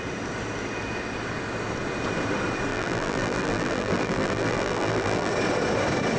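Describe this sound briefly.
New York City subway train running on the rails.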